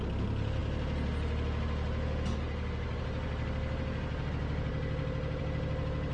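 International 275 compact tractor's engine running steadily at low speed as the tractor moves on a flatbed trailer. A brief click is heard about two and a half seconds in.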